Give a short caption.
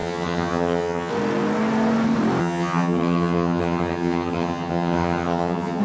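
A pack of winged speedway sedans racing on a dirt oval, several loud engines overlapping. Their notes rise and fall as the cars go through the turns.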